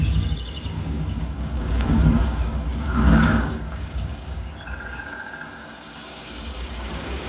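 Dolby Atmos movie demo soundtrack: deep rumbling bass with whooshing swells, loudest around two and three seconds in. A quick run of high chirps comes near the start.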